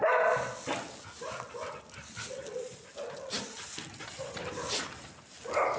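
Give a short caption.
A dog vocalising in bouts.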